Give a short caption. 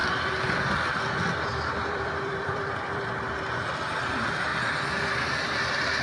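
Model train running along the layout track.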